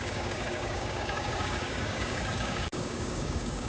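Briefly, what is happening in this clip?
Scania S tractor unit's diesel engine idling steadily.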